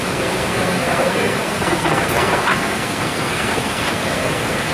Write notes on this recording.
Ambiente nocturno en el pueblo a través de la ventana de Cal Xico. Los vecinos charlan animadamente, un gato próximo maulla. Se sienten ladridos y coches en la distancia mientras el viento agita las hojas de los árboles en la calle. El reloj de la iglesia marca la medianoche.